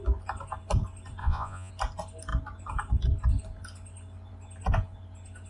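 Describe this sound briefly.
Computer keyboard typing.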